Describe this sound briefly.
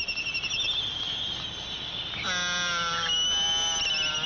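Laysan albatrosses calling in a courtship dance: high wavering calls throughout.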